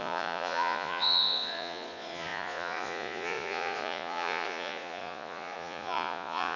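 Indistinct voices echoing through a large sports hall, with a brief high squeak about half a second in.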